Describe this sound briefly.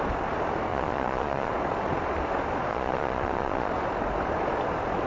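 Steady rush of river water flowing past a rocky bank.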